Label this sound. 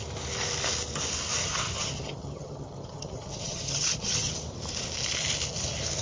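crumbling charcoal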